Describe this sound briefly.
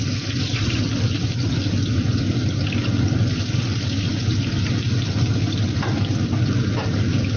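Hot oil sizzling in a wok with spices, with many small crackles and pops over a steady low hum.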